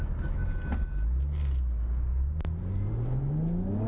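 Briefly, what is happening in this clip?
Car engine heard from inside the cabin, accelerating.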